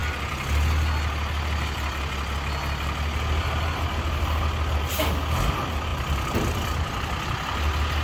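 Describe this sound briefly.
Dump truck's diesel engine running with a deep, steady rumble as the truck manoeuvres the loaded trailer.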